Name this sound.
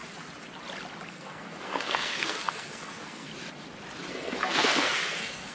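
waves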